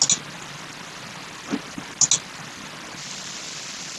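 Two faint computer mouse clicks about two seconds apart, each a quick press-and-release pair, over near silence.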